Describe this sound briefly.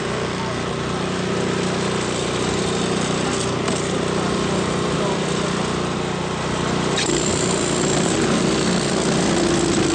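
Toro 621 QZR single-stage snow blower running steadily, its small four-stroke engine working under load as the auger paddles churn and throw snow.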